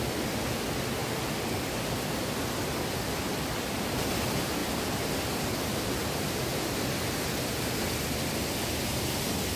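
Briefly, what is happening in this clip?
Steady rushing of flowing river water, an even hiss that does not change.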